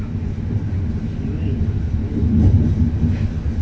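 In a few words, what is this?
train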